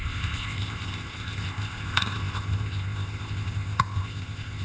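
B-Mod race car's V8 engine idling with a steady low rumble. Two short high chirps about one and a half and three and a half seconds in.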